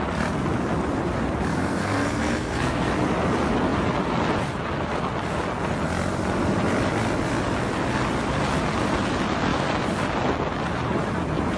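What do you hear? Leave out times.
Heavy wind rushing over the microphone of a moving vehicle, with a dirt bike's engine running underneath as it is held in a long wheelie. The engine note rises briefly a few times.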